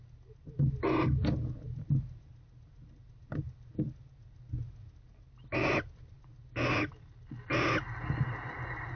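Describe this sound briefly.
Female barn owl calling in the nest box.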